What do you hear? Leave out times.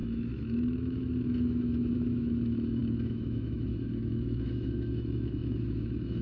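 Motorcycle engine ridden at low speed in city traffic, its revs rising and falling in short swells several times.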